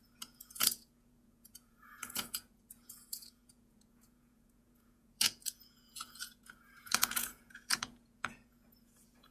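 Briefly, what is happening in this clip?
Needle picking and scraping at a disc of hardened sugar honeycomb (dalgona) candy: sharp, irregular small clicks and cracks with short quiet gaps between them.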